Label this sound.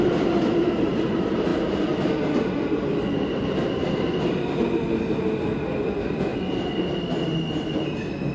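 subway train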